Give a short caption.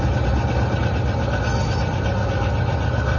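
Consul CWE13AB 13 kg top-load washing machine spinning its basket in the spin stage: a steady motor hum with a low drone.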